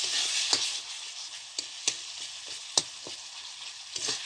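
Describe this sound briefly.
Masala sizzling as it fries in a metal kadhai, with a spoon scraping and knocking against the pan as it is stirred.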